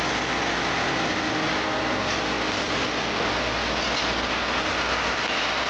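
Steady hum of a room with a fan running, with a few light knocks and clicks as cardboard boxes and packs are handled.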